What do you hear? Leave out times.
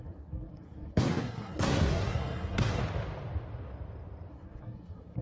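Aerial firework shells bursting close overhead.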